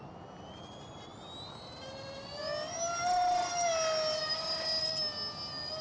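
Twin electric ducted fans of a radio-controlled model Learjet whining on a fly-by. The high whine rises in pitch and grows louder as the jet comes close, and is loudest and steady from about two and a half to four and a half seconds in.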